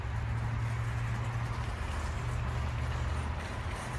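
Parking-lot traffic ambience: a steady low hum of vehicle engines under a constant haze of road noise.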